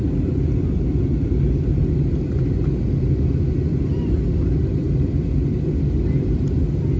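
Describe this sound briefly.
Steady low drone of an airliner's jet engines and rushing air, heard inside the cabin in flight.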